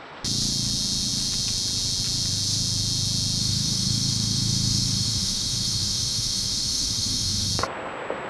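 Loud, steady, high-pitched buzzing chorus of jungle insects, with a low hum beneath it; it starts abruptly about half a second in and cuts off suddenly near the end, leaving quieter forest hiss with a few faint clicks.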